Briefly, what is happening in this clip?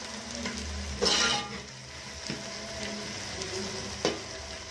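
Onions and ginger-garlic paste frying with a steady sizzle in a metal pot while a metal spoon stirs them, scraping and clinking against the pot.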